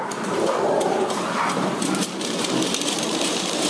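Dogtrotter slatmill's slat belt rolling under a trotting Rottweiler, a steady rattling run of many small clicks.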